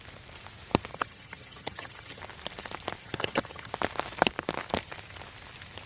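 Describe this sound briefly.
Rain falling in a forest.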